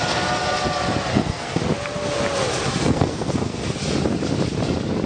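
Airbus A380's four Rolls-Royce Trent 900 engines running at approach power as the jet passes low on landing, its engine whine sliding down in pitch as it goes by, over a deep rumble and wind on the microphone.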